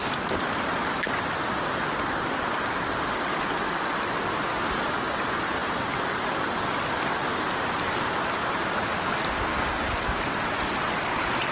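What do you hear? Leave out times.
A river running shallow and fast over a cobble bed: a steady rush of water.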